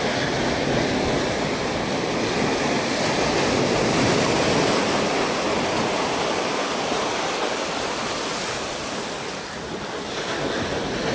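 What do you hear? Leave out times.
Ocean surf washing up a sand and rock beach: a steady rush of breaking waves that swells and eases.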